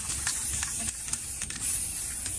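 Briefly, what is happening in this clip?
Aerosol spray-paint can hissing as paint is sprayed, in long bursts with a few short breaks.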